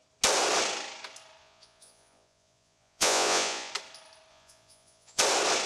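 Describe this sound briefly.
Five handgun shots in an indoor range lane.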